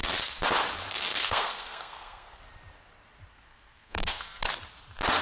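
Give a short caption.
Fireworks launched from the ground, shooting one shot after another into the sky.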